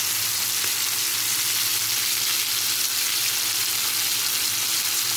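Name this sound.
frying food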